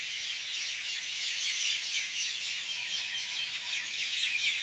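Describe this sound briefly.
A dense, continuous evening chorus of a large flock of birds, many overlapping high chirps and squeaky calls at once.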